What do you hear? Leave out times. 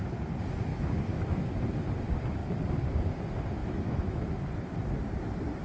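Ocean surf breaking and washing up the beach, with wind buffeting the microphone in a steady, rumbling noise.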